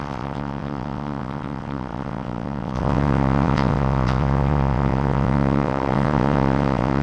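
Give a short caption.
Scissor lift's motor running steadily.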